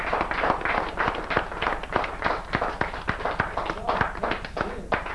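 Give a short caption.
Small audience applauding, many separate hand claps overlapping.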